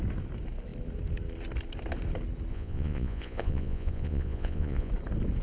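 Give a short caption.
Wind buffeting the microphone over the rattle and knocks of a mountain bike descending a rough dirt trail at speed.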